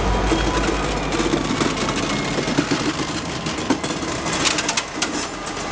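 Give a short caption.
Diesel freight locomotive passing close by.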